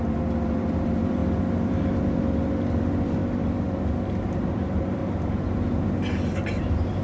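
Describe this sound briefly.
Double-decker bus's diesel engine and drivetrain running under way, heard from the upper deck: a steady drone with one tone rising slowly in pitch.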